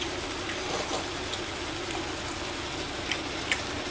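Pot of galbitang (beef rib soup) simmering on a tabletop burner: a steady bubbling hiss, with a couple of light clicks near the end.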